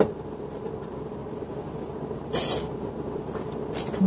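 Clear acrylic hamster-cage parts being handled during assembly: a few sharp plastic clicks and one louder short rustling clatter about two and a half seconds in, over a steady low hum, with a short low buzz near the end.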